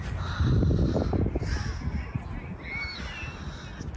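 A bird giving a few short calls, each a quick rise and fall in pitch, about three seconds in. Before them, about half a second in, comes a louder low rumble of noise.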